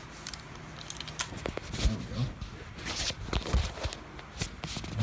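Handling noise: rustling with scattered clicks and knocks as the phone and a baitcasting reel are picked up and moved about, with one sharp knock about three and a half seconds in.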